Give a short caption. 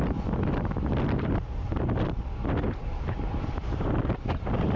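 Wind buffeting the microphone of a road bike's camera at descending speed: a loud, steady rumbling roar that dips briefly a few times.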